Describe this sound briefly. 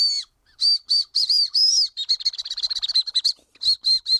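Coris Fue Ramune whistle candy blown between the lips: a loud, shrill, slightly warbling whistle sounded in several bursts, some broken into quick flutters.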